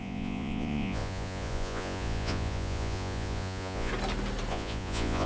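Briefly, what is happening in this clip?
Off-road rock crawler's engine running at low revs, its pitch rising and falling with the throttle as it climbs over rocks.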